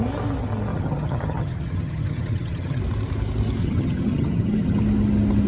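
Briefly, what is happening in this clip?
Lamborghini Huracán's V10 engine blipped a couple of times.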